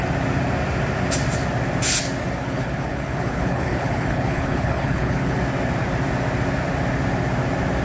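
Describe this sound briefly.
Caltrain EMD F40PH diesel locomotive running steadily as it rolls in.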